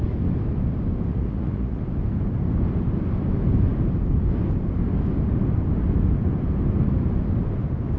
Malampa Province, Vanuatu - Lava on the rim of Benbow Volcano in Ambrym
Standing on the rim on Benbow Volcano on Ambrym with a Zoom H2N recorder watching the lava gushing violently below.